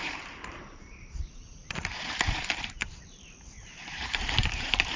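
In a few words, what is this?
fishing reel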